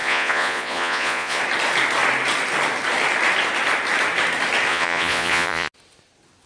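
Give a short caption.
A small group clapping steadily.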